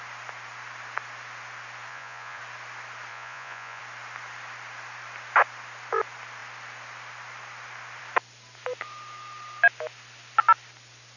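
FM ham radio remote base receiver audio: a steady hiss of an open, empty channel over a low hum, with a few faint clicks. There are two short blips about five and a half seconds in, then a cluster of short beeps and a held steady beep around eight and a half to ten and a half seconds in.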